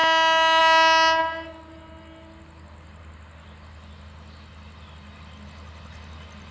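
Electric locomotive horn, one blast about a second and a half long that cuts in suddenly and dies away with an echo by about two and a half seconds in. After it comes a low steady rumble as the train approaches.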